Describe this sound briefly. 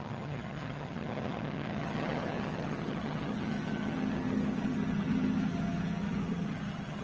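Boeing 737 airliner's jet engines as it rolls down the runway.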